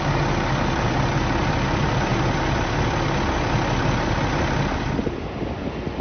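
Diesel engine of a JR Kyushu KiHa 47 railcar idling at a standstill, a steady low rumble. The higher hiss drops away about five seconds in.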